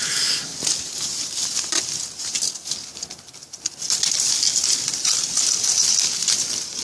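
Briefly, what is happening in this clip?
Stanley aviation snips cutting thorns off lemon tree branches, with sharp snips now and then.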